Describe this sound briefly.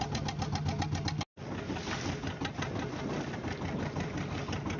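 A small wooden fishing boat's engine running steadily, with a fast, even firing rhythm.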